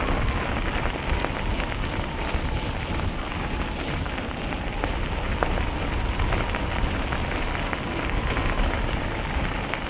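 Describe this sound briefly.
Steady rushing noise from a bicycle ride: wind buffeting the microphone and tyres rolling over the path, with a faint steady whine throughout.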